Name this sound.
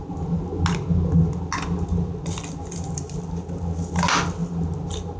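slime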